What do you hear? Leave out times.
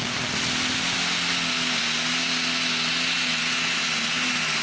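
Pro Stock pulling tractor's turbocharged diesel engine running at full throttle through a pull.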